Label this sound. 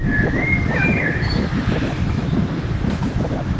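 bird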